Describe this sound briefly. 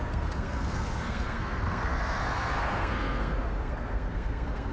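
City road traffic.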